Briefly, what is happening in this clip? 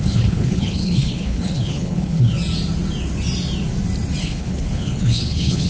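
Small birds chirping in the background.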